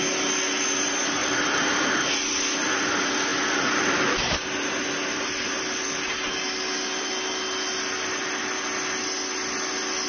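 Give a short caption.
Pressure washer running at high pressure, its motor humming steadily under the hiss of the water jet spraying into a car's radiator and AC condenser fins.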